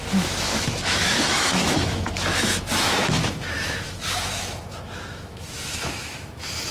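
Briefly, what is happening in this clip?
A person breathing heavily.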